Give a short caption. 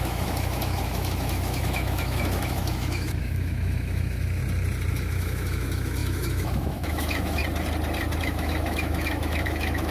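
Tractor engine running steadily while driving a Dashmesh paddy thresher, the thresher's drum and fan turning as straw is threshed and blown out.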